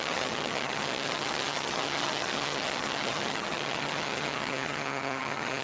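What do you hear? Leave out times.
Loud steady rush of air over the microphone of a camera carried on a flying brushless electric RC plane, with a faint steady hum from the plane's motor and propeller underneath. The hiss eases briefly a few times.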